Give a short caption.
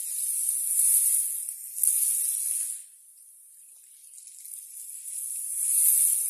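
Small waves washing over a pebble beach.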